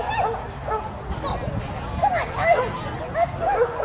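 A dog barking in quick runs of short, high barks, several a second, with brief pauses between the runs.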